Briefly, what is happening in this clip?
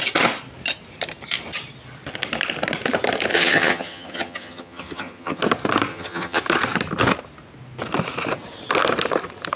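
Shiny plastic potato-chip packets crinkling and rustling as they are handled, in irregular bursts with short pauses.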